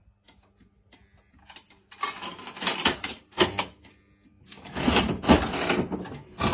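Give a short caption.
Bally 869 Fire Dance electromechanical slot machine running: two long stretches of dense mechanical clicking and rattling from its reels and works, with a low steady hum in the quieter stretch between them.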